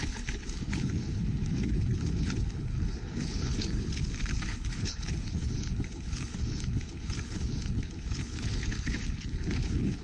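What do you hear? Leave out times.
Mountain bike riding down a dry dirt trail: tyres rolling over dirt and leaves, with a constant low rumble of wind on the microphone and frequent sharp rattles and knocks from the bike's chain and frame over bumps.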